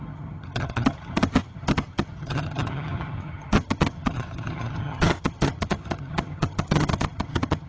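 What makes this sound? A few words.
fireworks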